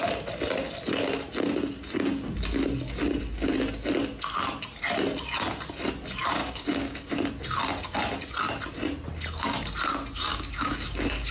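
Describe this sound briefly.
Hard ice cubes crunched and chewed in the mouth, a dense run of crackling and clicking that never lets up, with ice cubes clinking against each other.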